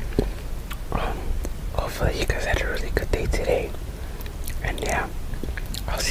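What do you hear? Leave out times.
A man whispering close to the microphone in short phrases with pauses between them.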